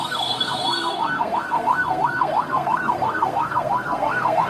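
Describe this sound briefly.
Emergency vehicle siren in a fast yelp.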